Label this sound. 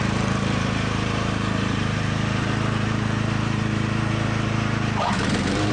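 lawn mower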